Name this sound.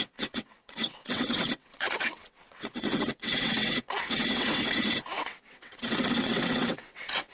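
metal file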